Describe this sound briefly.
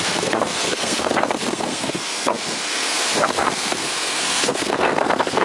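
Hurricane winds gusting hard through trees, a continuous roar of wind with rain, in repeated surges that buffet the microphone.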